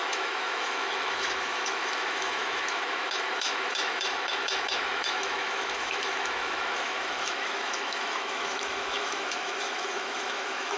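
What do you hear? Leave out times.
Plastic spatula stirring hot borax solution in a stainless steel saucepan, scraping and clicking against the pan over a steady hiss.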